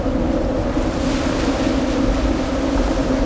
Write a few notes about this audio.
place revisited on a warm October afternoon (Sony PCM D50, DPA4060)